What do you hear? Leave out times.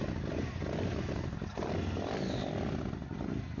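Yamaha MT-01's big V-twin running loud through aftermarket DAM mufflers with the dB killers removed, revved in repeated throttle blips that rise and drop back.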